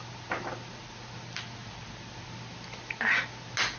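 Alcohol markers being handled while a colour is chosen: a few scattered clicks and light taps, with one sharp click, the loudest, near the end.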